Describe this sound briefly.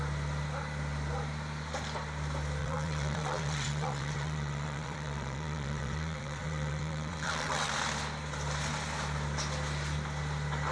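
John Deere hydraulic excavator's diesel engine running steadily while its bucket tears apart a wood-frame house: wood splintering and cracking, with repeated crashes of breaking boards and falling debris.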